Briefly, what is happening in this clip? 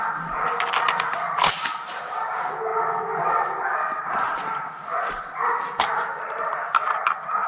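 Pack of hunting hounds baying in the distance during a wild boar drive, a continuous overlapping chorus.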